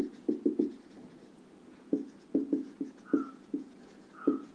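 Marker pen writing on a whiteboard: a run of quick strokes, a pause of about a second, then more strokes with two short squeaks.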